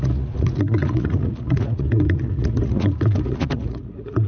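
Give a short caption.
Dense, loud buzzing of many European hornets swarming close around the microphone, the defensive flight of a colony whose nest has just been disturbed and dusted.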